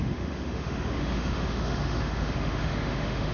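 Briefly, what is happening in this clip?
Tractor and pull-type forage harvester running steadily under load, picking up haylage from the windrow and blowing the chopped crop into a forage wagon.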